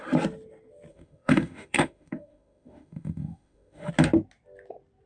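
A small plastic makeup palette compact being handled and pried at to get its lid open: a few sharp clicks and knocks, the loudest about one and a half, two and four seconds in, with faint taps between.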